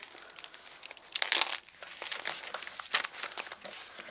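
Foam and plastic packing wrap crinkling and rustling as it is pulled and cut open, with a louder burst of crinkling about one and a half seconds in.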